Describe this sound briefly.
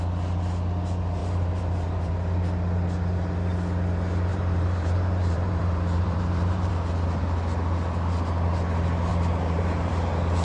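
Steady low hum of an engine running at constant speed, holding the same pitch throughout, with faint scattered ticks above it.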